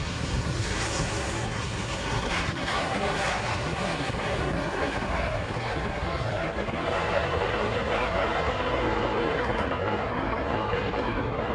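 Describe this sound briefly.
The twin jet engines of a Lion Air Airbus airliner taxiing at low thrust: a steady rushing jet noise.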